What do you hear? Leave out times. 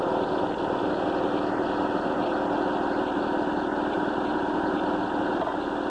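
Engine of a portable sawmill running steadily at a constant speed.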